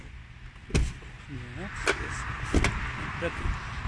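Knocks and clunks from the rear seat fittings of a car being handled by hand: three sharp knocks, about a second in, about two seconds in and, loudest, near three seconds in, with a brief mutter between them.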